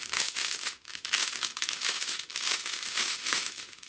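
Clear plastic packaging crinkling in the hands as a wrapped bundle of diamond-painting drill bags is handled, in uneven spurts with a short pause about a second in.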